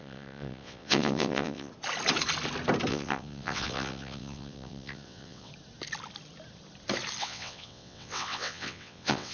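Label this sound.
fish splashing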